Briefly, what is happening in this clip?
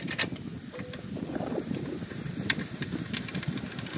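A 1/4 inch drive ratchet with a 14 mm socket on an extension, backing out a bolt under a riding mower.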